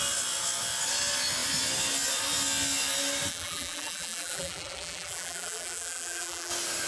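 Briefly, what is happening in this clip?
Angle grinder cutting through a steel beam: a steady, loud grinding whine whose pitch slowly sinks and rises as the disc bites.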